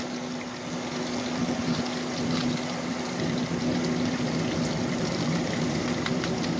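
Water rushing and churning in a concrete channel, with a steady low machine hum running under it.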